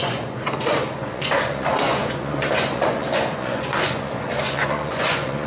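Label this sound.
footsteps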